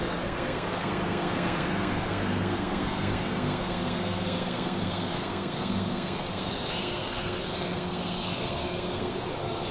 Bandar Kota Bharu, Kelantan, Malaysia - Edible Bird Nest farming in Kota Bharu, Kelantan, Malaysia
Midnight stereo recording outside a building used for Edible Bird Nest farming, continuously playing a short loop of nesting Swifts to attract birds.
28 August